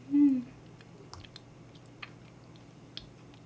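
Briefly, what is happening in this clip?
Close-miked chewing and wet mouth sounds of someone eating a thick corn-and-bean porridge, with scattered small clicks and smacks.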